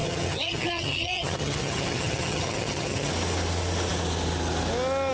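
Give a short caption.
Kubota combine harvester running steadily while cutting ripe rice: an unbroken low engine drone under the clatter of the machinery.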